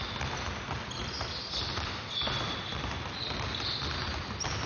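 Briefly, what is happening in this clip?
Several basketballs dribbled at once on a hardwood gym floor: a dense, continuous patter of overlapping bounces, with short high sneaker squeaks scattered through it.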